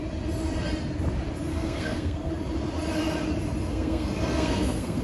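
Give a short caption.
BNSF double-stack container freight train passing close at speed: loud, continuous rolling noise of steel wheels on rail, with repeated clacks as the car trucks pass over rail joints.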